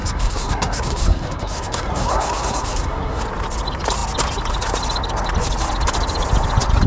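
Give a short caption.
Aerosol spray paint can hissing in bursts with short breaks as flat black paint is sprayed onto a metal tool box, over wind rumbling on the microphone and a few small clicks.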